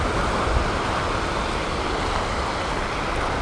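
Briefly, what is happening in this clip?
Steady rush of Gulf surf and wind, with wind on the microphone.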